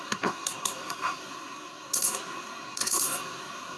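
Computer keyboard typing in short irregular bursts of a few key clicks, with one louder knock about half a second in.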